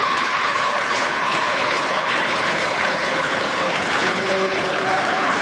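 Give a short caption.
Scattered voices and shouts of a small crowd in a large gymnasium, over a steady background din.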